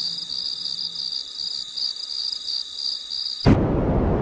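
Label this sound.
cricket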